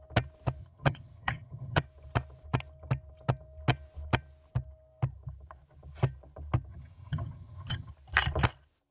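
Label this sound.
fishing reel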